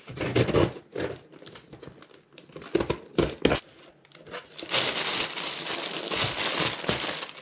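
Cardboard shipping box being cut open and its flaps handled, with scattered knocks and rustles. About four and a half seconds in, inflated plastic air-pillow packing starts crinkling continuously as it is pulled out of the box.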